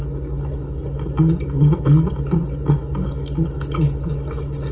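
Close-up chewing of a mouthful of steamed chicken breast sandwich: a run of soft wet mouth clicks and smacks, about two or three a second, starting a little over a second in, over a low steady hum.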